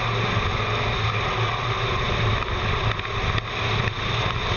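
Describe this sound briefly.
Stock car's engine heard from inside the car at racing speed around an oval, loud and steady with slight swells now and then, mixed with wind and road noise.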